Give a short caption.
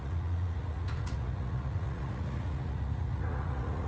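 Diesel railcar's engine droning under power as the train pulls away from a station, heard from inside the cab.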